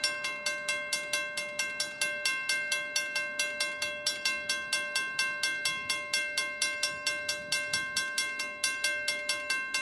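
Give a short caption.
WC Hayes mechanical grade-crossing bell ringing with rapid, even strokes at an activated crossing.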